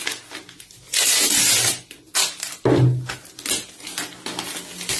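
Masking tape pulled off the roll in one loud rip about a second in, then crinkling of plastic wrapping and a few knocks as gloved hands press the tape strips down.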